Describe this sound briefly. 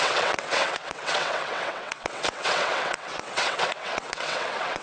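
Aerial fireworks display.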